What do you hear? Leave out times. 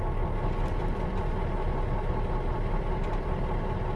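Diesel engine of a 2002 Mitsubishi Fuso Aero Bus KL-MS86MP idling steadily, heard from inside the bus.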